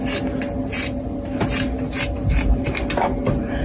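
Scissors snipping through folded layers of polar fleece: a faint series of short, irregular snips, roughly three a second.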